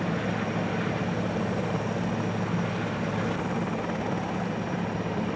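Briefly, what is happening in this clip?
Military transport helicopter running on the ground with its rotor turning.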